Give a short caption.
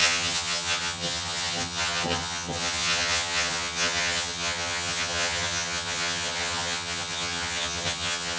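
A hand in a thin plastic glove squeezing and kneading mashed potato and shredded chicken in a steel bowl: wet squishing and glove crinkling, heard as a dense run of small irregular clicks.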